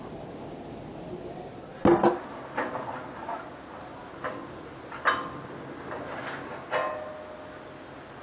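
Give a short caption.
Hands working on the metal frame and parts of an old bandsaw.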